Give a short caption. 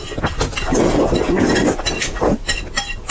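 A person slurping saucy spicy fire noodles (火鸡面) in four long, loud pulls, with wet smacking clicks of the lips and chewing between them.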